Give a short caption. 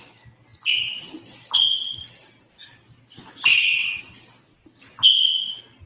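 A boxer's sharp hissed exhales through the teeth, one with each punch while shadow boxing a jab-and-slip drill: about six short, irregularly spaced hisses.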